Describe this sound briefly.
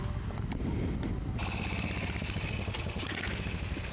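Motorcycle engine running at low speed: the Honda CTX700N's 670cc parallel twin, rolling slowly past parked bikes.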